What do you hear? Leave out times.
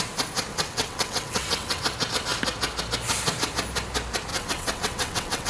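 Ground firework of white strobe (flashing) pellets firing.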